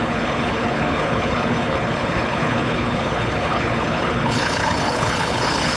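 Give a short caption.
Shopsmith Mark V 520 running steadily with its sanding disc spinning.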